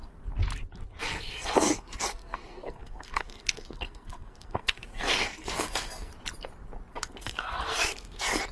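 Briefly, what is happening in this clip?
Close-miked mouth sounds of someone eating braised pork with its skin on: biting into it, tearing meat off the piece, and chewing with irregular wet smacks and clicks.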